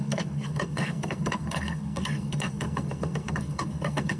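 A spatula tapping and scraping against a wok while scrambled egg is stir-fried, a quick irregular run of sharp clicks, over a steady low hum.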